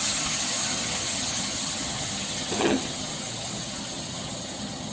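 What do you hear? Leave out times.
Soy sauce and wine poured into a hot stainless steel frying pan around a browned pork leg, sizzling and boiling hard with a loud hiss. The hiss eases slowly as the liquid reduces.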